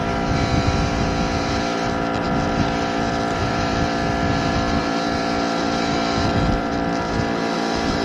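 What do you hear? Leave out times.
Keurig single-cup coffee maker running while it brews, a steady electric hum from its pump and heater.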